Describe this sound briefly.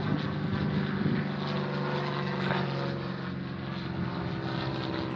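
Sonex light aircraft with a Jabiru engine flying past overhead, its engine and propeller giving a steady drone.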